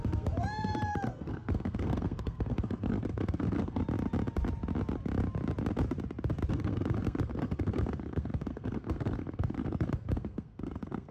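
Rapid barrage of aerial fireworks: dozens of bangs and crackles in quick succession, cutting off abruptly near the end.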